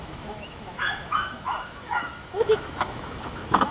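Dog barking in short, high yaps, several in quick succession about a second in, then a few sharp clicks near the end.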